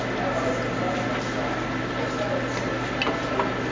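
A 1902 belt-driven shaper, built with a belt-shifting 'jumping belt' reversing mechanism, running and planing a small piece of cold-rolled steel: a steady mechanical hum and hiss, with a few light clicks near the end.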